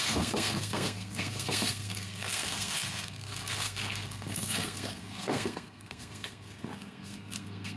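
Plastic wrapping crinkling and cardboard shoeboxes being handled and shifted, with one sharp knock about five and a half seconds in.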